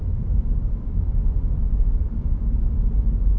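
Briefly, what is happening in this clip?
Cabin sound of a BMW 535i (F10) with its turbocharged straight-six cruising: a steady low rumble of engine and road noise.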